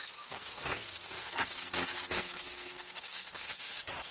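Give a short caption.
Compressed-air blow gun hissing as it blasts air through the fins of an aluminium car radiator to dry the water out of it. The hiss is steady with a few brief breaks.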